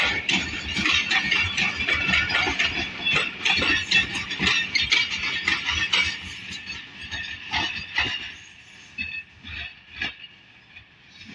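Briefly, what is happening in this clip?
Pakistan Railways passenger coaches rolling past on the track: a dense, rapid run of wheel clicks and clanks over the rails with a steady high hiss.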